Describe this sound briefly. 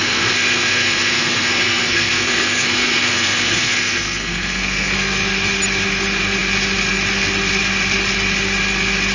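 Electric blender motor running steadily with a pitched whirring hum.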